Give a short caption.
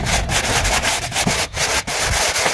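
A long straightedge scraped back and forth over a bed of dry sand-cement mortar to screed it level.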